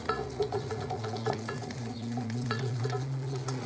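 Small metallic clicks and scrapes of a connecting rod, its bearing cap and rod bolts being handled and fitted to the crankshaft, over a steady low hum.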